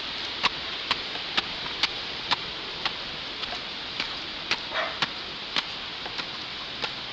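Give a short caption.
Steps on concrete stairs.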